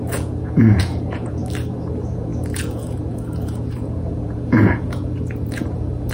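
A man chewing a mouthful of food with faint wet mouth clicks. Twice, about a second in and again near five seconds, there is a short low hum from him that falls in pitch.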